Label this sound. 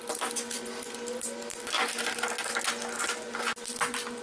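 rotary tool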